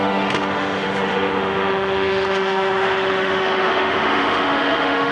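A loud, steady engine drone: a hum of several held pitches over a constant wide noise.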